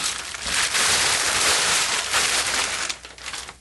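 Plastic tarp crinkling and rustling loudly as it is handled and shifted, in a long stretch from about half a second in and again near the end.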